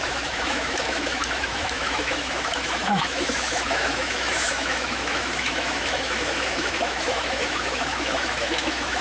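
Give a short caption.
Shallow stream running steadily over rocks.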